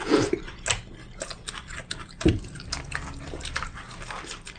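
People chewing and eating fast food: faint, irregular small clicks and mouth noises of eating.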